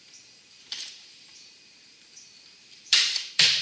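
Rubber tubing and scissors handled on a workbench: a faint click about a second in, then two loud, brief scraping noises near the end.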